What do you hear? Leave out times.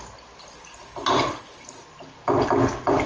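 Spatula stirring and scraping through frying onions in a black pot, in a handful of short, irregular strokes.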